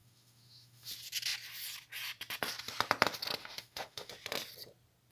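Sheets of paper rustling and crackling as they are handled and swapped, starting about half a second in and stopping about a second before the end.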